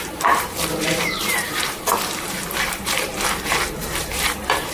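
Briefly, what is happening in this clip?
Wooden spoon stirring a wet mix of vermicelli, egg and chopped onion in a glass bowl.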